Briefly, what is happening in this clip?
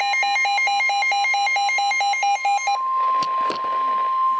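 Midland weather radio sounding its alert alarm, a loud rapid pulsed beeping, for a severe thunderstorm warning.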